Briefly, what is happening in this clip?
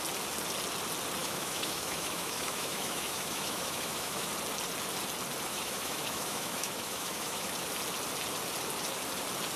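Steady rain: an even, dense hiss with scattered sharper drop ticks.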